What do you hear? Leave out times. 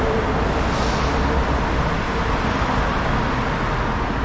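Steady city street traffic: cars and buses running and passing.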